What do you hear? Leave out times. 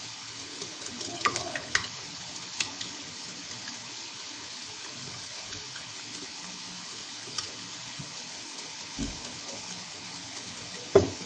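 Eggs being beaten by hand in a ceramic bowl, the utensil clicking and tapping against the bowl in a scatter of short strokes.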